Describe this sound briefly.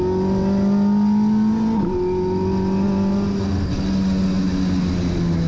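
Vauxhall 2.3 XE four-cylinder race engine on individual throttle bodies in a Toyota Starlet KP61, heard from inside the cabin on track. The engine note repeatedly climbs under acceleration and drops sharply at shifts and lifts.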